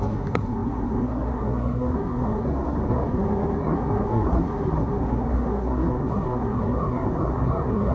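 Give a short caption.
Steady rumble of a car driving at about 30 mph, tyre and engine noise heard from inside the cabin.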